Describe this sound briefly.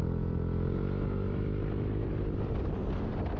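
Yamaha motor scooter engine revving up as the scooter accelerates.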